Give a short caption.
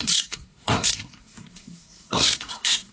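Metal tools knocking, clinking and scraping on a locked-up boat starter motor as it is taken apart: a string of separate sharp knocks.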